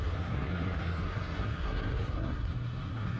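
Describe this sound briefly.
Yamaha R15's single-cylinder engine pulling away and riding on.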